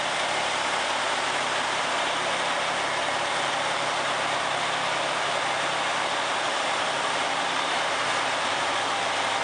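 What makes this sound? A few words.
truck wash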